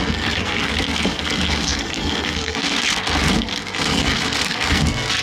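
Ice cubes rattling and clinking in a tall plastic cup as a long metal bar spoon stirs them through milk and green tea: a dense, irregular clatter.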